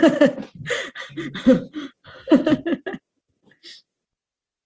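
A woman laughing heartily in a run of breathy bursts lasting about four seconds, heard over a video call.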